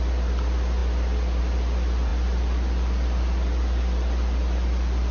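Steady hiss with a low hum underneath: the background noise of the microphone and recording chain, with no other sound standing out.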